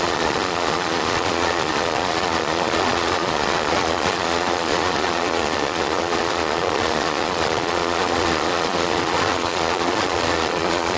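Interior of a single-car diesel railcar running at speed: a steady rumble of the engine and the wheels on the rails, with the clack of the wheels over rail joints, coming more often near the end.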